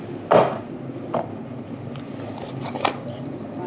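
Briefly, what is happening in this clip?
Scattered clicks and taps of a boxed trading-card pack being opened and its cards handled.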